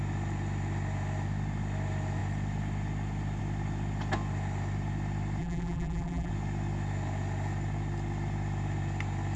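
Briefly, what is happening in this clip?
Massey Ferguson GC1710 sub-compact tractor's three-cylinder diesel running steadily under load while it works the backhoe.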